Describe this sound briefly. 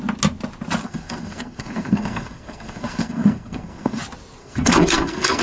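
Plastic rear case of an Apple Macintosh SE being worked loose by hand, with scattered clicks and knocks as it is pried and rocked at the seam.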